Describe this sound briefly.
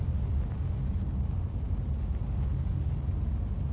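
A low, steady rumble with no clear pitch.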